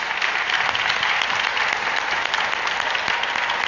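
An audience applauding: many hands clapping in a steady wash, with some single claps standing out sharply.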